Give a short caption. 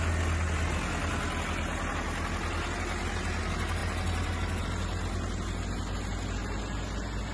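Massey Ferguson 385 tractor's diesel engine running steadily under load as it powers a thresher, with the low, even hum of the engine and the thresher's churning mixed in.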